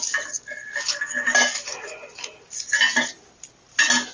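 Stiff berry branches rustling and clattering against a pewter pitcher as they are pushed into it, with several sharp clinks of the stems on the metal.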